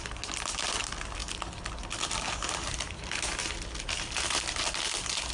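Plastic packaging of a bag of Fujiya Pop Candy lollipops crinkling and crackling as it is handled and opened, with a bump at the very start.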